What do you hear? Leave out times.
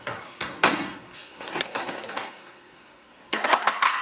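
Kitchen handling clatter: a wooden cupboard door and a plastic food container knocking against wood and the tiled counter. It comes as a string of sharp knocks.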